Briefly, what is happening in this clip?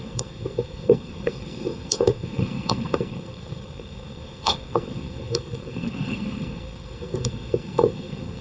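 Small metallic clicks and taps of a lock pick working the pins of a five-pin pin tumbler cam lock under tension, during single-pin picking. The clicks come irregularly.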